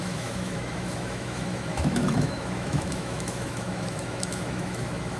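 Close-miked chewing and wet mouth sounds of someone eating, with a cluster of louder smacks about two seconds in and small clicks here and there, over a steady low hum.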